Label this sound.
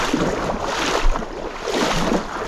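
wading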